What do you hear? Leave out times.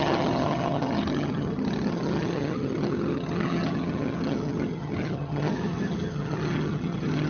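Enduro dirt-bike engines revving, their pitch rising and falling with the throttle.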